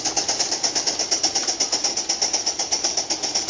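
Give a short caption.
Aster K4 gauge 1 live-steam locomotive running under load, its exhaust chuffing in a rapid, even beat over a steady hiss of steam.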